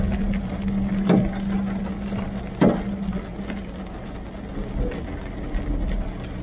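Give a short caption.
Rain falling on a car, heard from inside the cabin: a steady hiss of light ticks on the roof and windshield.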